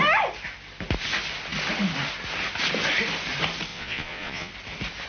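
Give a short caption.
A man and a woman struggling on dusty ground.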